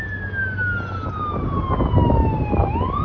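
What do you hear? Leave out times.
Fire engine's wail siren, slow rising and falling sweeps that grow louder as it approaches, over the noise of passing road traffic.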